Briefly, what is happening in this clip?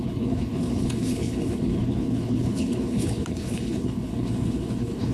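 A steady low hum of running workshop machinery, like a fan or blower, with a faint steady tone in it. About six small sharp clicks come through it at irregular intervals, from tweezers and new mouse feet against the mouse's plastic shell.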